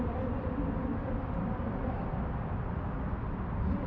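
Steady downtown city background with an even low rumble and no distinct events.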